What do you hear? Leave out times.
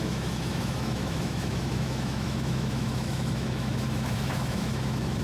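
Garbage truck's diesel engine idling steadily. Several times over it, bags and boxes are thrown into the rear-loader hopper and land with a sharp knock.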